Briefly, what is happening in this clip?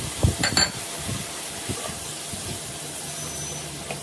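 Food sizzling in a nonstick frying pan on an induction cooktop, over a steady low hum, with many short clacks and scrapes of a spatula against the pan.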